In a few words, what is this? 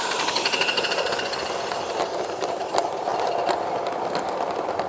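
steam locomotive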